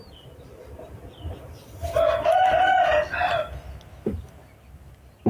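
A rooster crows once, about one and a half seconds in, with a call lasting under two seconds. A couple of faint knocks follow near the end.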